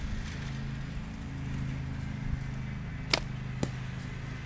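A slingbow shot: one sharp snap as the bands release the arrow about three seconds in, then a fainter knock about half a second later.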